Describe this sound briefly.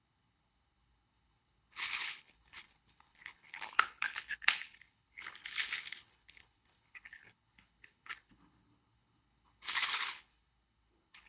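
Slime being squished, stretched and kneaded by hand.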